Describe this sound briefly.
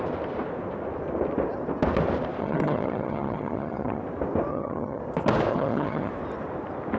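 Aerial firework shells bursting in a salute display: about a dozen sharp bangs at irregular intervals over a steady rumble of further distant bursts.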